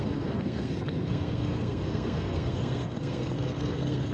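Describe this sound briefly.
Honda motorcycle engine running steadily under way, with road and wind rush on the microphone.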